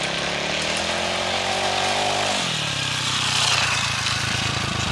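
Tillotson 225 single-cylinder racing engine of a homemade hybrid dirt bike at full throttle on a launch. Its pitch climbs steadily, drops sharply about two and a half seconds in, then runs on at a lower pitch.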